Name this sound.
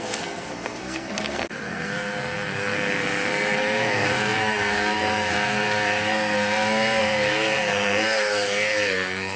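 motorcycle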